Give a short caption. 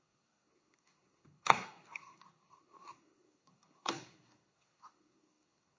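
Plastic retaining clips of motherboard DDR3 memory slots snapping open and memory modules being pulled free.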